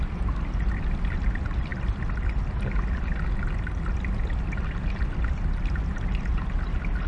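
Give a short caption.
Small forest stream trickling steadily over stones.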